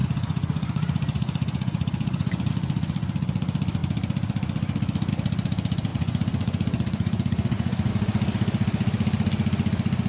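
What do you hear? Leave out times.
Engine of a small wooden fishing boat running steadily with a low drone, growing gradually louder as the boat comes closer.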